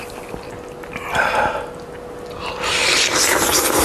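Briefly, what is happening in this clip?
Close-miked eating.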